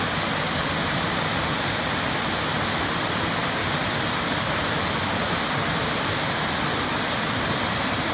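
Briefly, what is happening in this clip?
Small waterfall on a mountain stream, water cascading over rock ledges and plunging into a pool: a steady, even rush.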